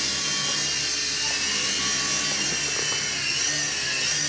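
UDI/RC U12S toy RC helicopter's small electric motors and rotors whining steadily in flight, the high pitch wavering up and down in the second half as the throttle changes.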